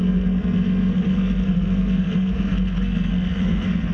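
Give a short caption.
MG Midget race car's four-cylinder engine heard from the open cockpit, running at moderate revs while following a safety car.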